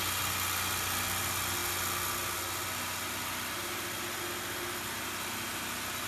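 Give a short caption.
Moskvitch's carburetted four-cylinder petrol engine being started.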